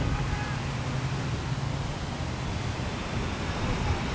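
Steady low rumble of wind on the microphone, with faint distant voices of people calling out now and then.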